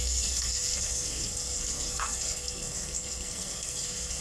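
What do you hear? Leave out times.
Egg-battered eggplant pieces frying in hot oil in a wok.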